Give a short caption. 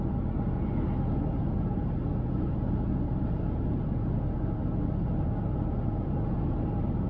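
A car driving on a highway: a steady low rumble of tyre and road noise with the engine hum.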